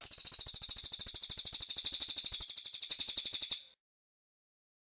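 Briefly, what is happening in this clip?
Cililin singing.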